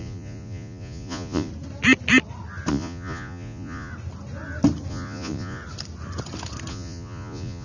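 Birds calling: two loud harsh calls a little over one and a half seconds in, then a quick run of softer, evenly spaced calls. Under them are scattered wet clicks and slaps of fish and feet in the mud.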